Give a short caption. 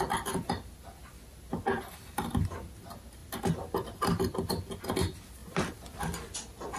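Small metal work at a wooden bench: a fine steel pin and wire scratching, clicking and rubbing against a pocket-watch case ring and its hinge knuckles, as the hinge is pinned.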